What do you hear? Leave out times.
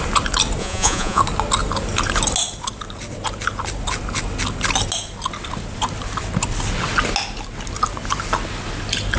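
Bubblegum chewed and cracked close to the microphone: a near-continuous run of sharp snaps and pops, broken by a few short pauses.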